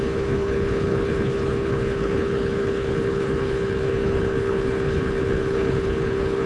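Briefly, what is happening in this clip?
Honda Astrea Grand's small single-cylinder four-stroke engine running at full throttle while riding, with wind rushing past.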